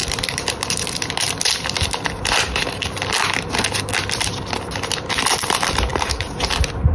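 Foil wrapper of a Pokémon card booster pack being torn open by hand and crinkled: a rapid, irregular crackling with sharper rips. It is loudest about halfway through, and it stops shortly before the end.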